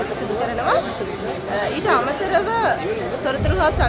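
People talking in a busy hall: speech over background chatter, with a low rumble coming in near the end.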